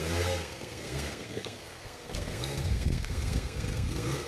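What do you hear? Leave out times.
A 100cc quad bike's small engine revving up and down in repeated surges while the quad struggles through deep mud.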